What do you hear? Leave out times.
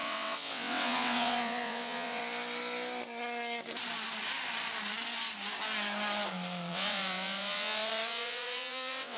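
Rally cars' engines revving hard and passing one after another on a tarmac stage.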